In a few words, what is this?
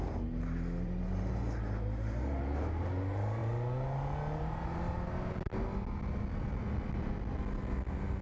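motorcycle engine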